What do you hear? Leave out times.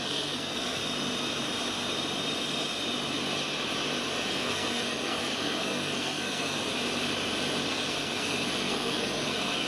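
Twin-turbine AgustaWestland A109 helicopter running on the ground with its rotor turning before takeoff: a steady high turbine whine over continuous rotor and engine noise, growing slightly louder.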